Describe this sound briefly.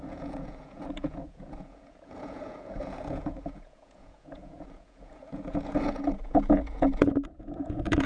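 Muffled water sloshing and splashing just under the surface, heard through an underwater camera housing.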